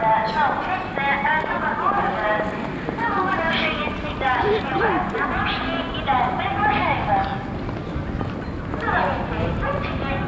From one end of the pedestrian street to the other. Interference of attention grabbing sounds. Megaphones, loudspeakers footsteps, voices. Recorded with Tascam DR-07 plus Soundman OKM Klassik II.
Irkutskaya oblast', Russia, 23 October 2015, ~16:00